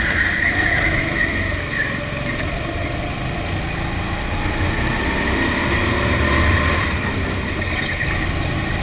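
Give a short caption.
Go-kart motor heard up close from the kart itself, running hard around a lap, its pitch falling into the corners and rising again on the straights several times over.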